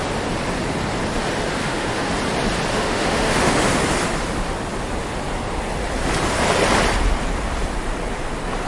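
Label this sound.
ocean waves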